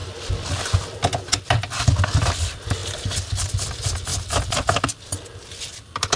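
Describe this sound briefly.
Handling noise of a laptop being turned over and worked on by gloved hands.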